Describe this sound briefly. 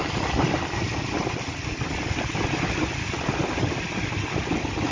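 Motorcycle engine running steadily on the move through city traffic, mixed with wind noise and the hiss of tyres on a rain-wet road.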